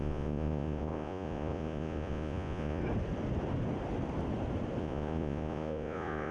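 Shallow surf breaking and washing around the waders' legs, with wind buffeting the microphone. A brief cry, falling in pitch, cuts through about six seconds in.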